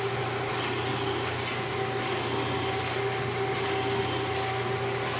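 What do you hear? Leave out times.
Harris Macey Omnibinder 9-pocket collator running.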